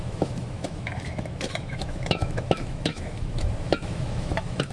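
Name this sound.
clicks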